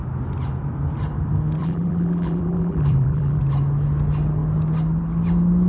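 Daiwa BG 3000 spinning reel being cranked to retrieve a lure, giving an even ticking of about two to three clicks a second. Under it runs a steady low drone that slowly rises in pitch and drops suddenly about two and a half seconds in.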